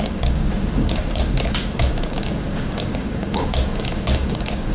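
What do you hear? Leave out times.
Quick, irregular clicks of a computer keyboard and pointer buttons, in clusters.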